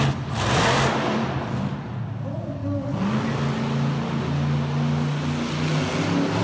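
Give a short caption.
Monster truck engine running with a steady low rumble.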